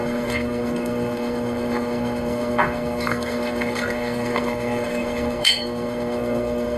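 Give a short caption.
A metal spoon stirring flour-and-water batter in a ceramic bowl, giving a few light clinks against the bowl. The loudest clink.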